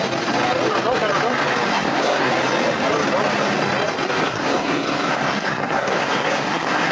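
Several Concept2 air-resistance rowing machines being rowed at once, their flywheel fans making a steady whir, under a background of many people's voices.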